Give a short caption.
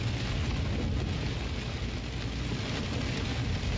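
Car driving through heavy rain on a flooded road, heard from inside the cabin: a steady low rumble from the car and road under the hiss of rain on the car.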